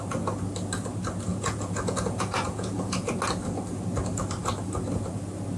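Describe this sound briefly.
Typing on a Ducky One 2 Mini 60% mechanical keyboard: a faint, quick run of key clicks.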